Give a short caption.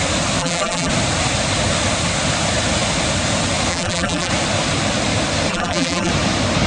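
Karute River rushing over rocks and its waterfall pouring into the pool below: a steady, full rush of water.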